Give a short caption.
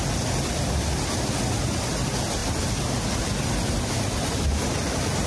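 Loud, steady rush of falling water, unbroken throughout.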